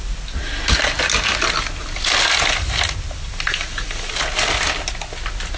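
Plastic bag wrapped around clay crinkling as it is handled and lifted off the table, in irregular rustling bursts starting about half a second in.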